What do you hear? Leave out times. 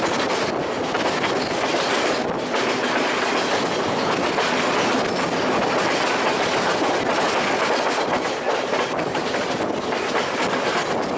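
Passenger train running, heard from an open carriage window: steady rumble and clatter of the wheels on the rails.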